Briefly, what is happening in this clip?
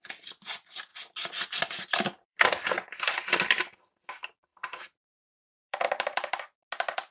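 Paper crinkling and rustling as a homemade paper blind bag is squeezed and handled, in short irregular bursts with brief silent gaps.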